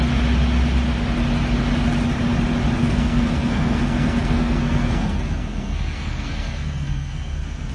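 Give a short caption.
Rear-mounted engine cooling fan of a Scania N230UB bus roaring loudly with a steady hum.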